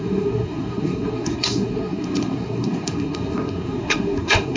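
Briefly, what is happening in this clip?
Small electric screwdriver driving M3 screws into a 3D-printed plastic blaster shell.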